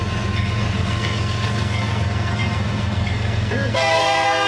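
Diesel locomotives of a loaded grain train rumbling past slowly, a BNSF unit leading with a Norfolk Southern unit second. About four seconds in, the engine rumble drops as the locomotives go by and a train air horn starts a long blast of several notes at once.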